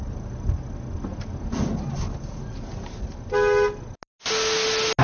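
A car driving with a steady low engine and road rumble, then a short car horn toot about three and a half seconds in. Near the end a louder, noisier sound cuts in.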